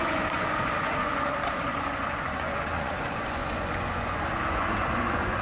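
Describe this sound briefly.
A fire engine's engine idling.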